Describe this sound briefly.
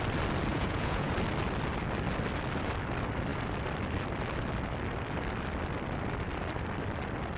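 Kawasaki Zephyr 550 air-cooled inline-four motorcycle running along the road, with wind rushing over the bike-mounted microphone.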